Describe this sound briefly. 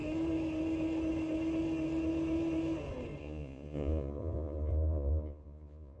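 Motor of a small ride-on vehicle running with a steady whine.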